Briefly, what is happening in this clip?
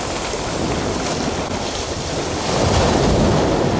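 Small sea waves breaking and washing onto a pebble beach.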